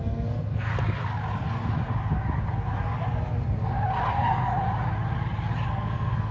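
Drifting car's tyres skidding and squealing on asphalt over its engine running at high revs, with the engine revving up at the start and a sharper squeal about four seconds in.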